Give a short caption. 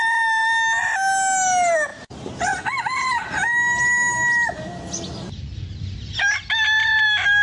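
Chickens crowing.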